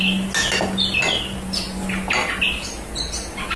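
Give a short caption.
Birds chirping over and over in short calls, with a few sharp clinks of glass and kitchen utensils and a steady low hum underneath.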